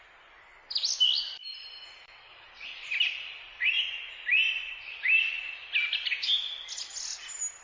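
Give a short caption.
Birdsong: a run of quick chirps and short falling whistled notes.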